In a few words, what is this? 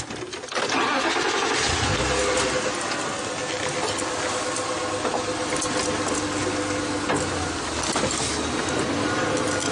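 vehicle engine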